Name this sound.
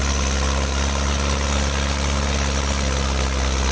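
tractor engine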